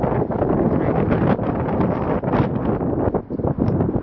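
Strong gusty wind buffeting the camera's microphone: a loud, uneven rumble that swells and dips with the gusts.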